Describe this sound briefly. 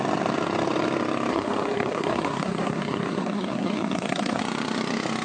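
Racing riding lawn mowers running hard around a dirt track, their small engines making a steady drone whose pitch rises and falls as they rev and pass.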